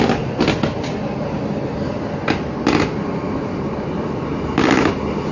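Handling and movement noise: a few short knocks and scrapes, the loudest lasting about half a second near the end.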